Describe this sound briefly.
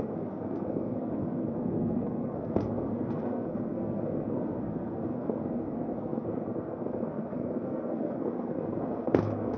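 Heavy rain falling steadily, a dull, even rush. A few sharp taps cut through it.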